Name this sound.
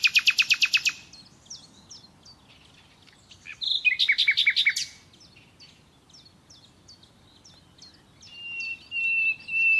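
bird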